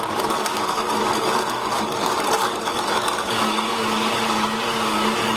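Oster blender motor running at low speed, blending frozen berries, spinach, strawberries and milk into a smoothie. The rough grinding of frozen fruit chunks gives way to a steadier hum about three seconds in, as the mix turns smooth.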